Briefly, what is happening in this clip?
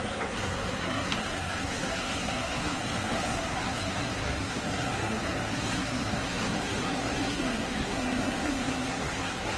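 Excavator's diesel engine running steadily under load, with a whine that wavers up and down in pitch over the rumble.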